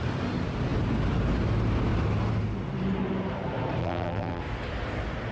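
Street traffic: a motor vehicle's engine grows louder and passes, loudest about one and a half seconds in, over steady city street noise.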